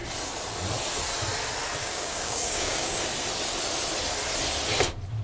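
Hose spray wand spraying water onto a fish-cleaning table to rinse it clean: a steady hiss that starts just after the beginning and cuts off suddenly about four and a half seconds in.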